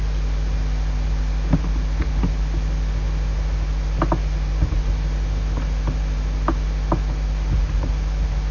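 Steady low electrical hum with a buzz, and a few short, faint computer mouse clicks scattered through it.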